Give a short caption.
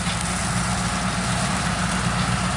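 John Deere 4400 combine running while harvesting soybeans, first heard up close on board as a loud, dense machinery noise.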